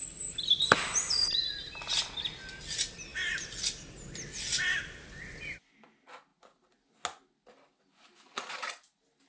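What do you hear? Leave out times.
Birds chirping over a steady background hiss.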